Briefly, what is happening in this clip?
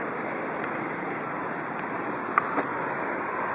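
Harsh wind noise on a bicycle-mounted compact camera's microphone while riding.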